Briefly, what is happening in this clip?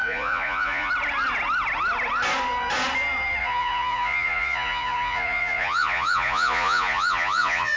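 Fire-truck sirens sounding loudly at close range, several overlapping: fast yelping warbles alternate with slow wails that rise and fall.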